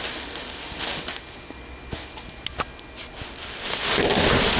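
Thin plastic shopping bag crinkling and rustling as a cat moves about tangled inside it: short bursts at first, two sharp clicks a little past halfway, then loud continuous rustling over the last second.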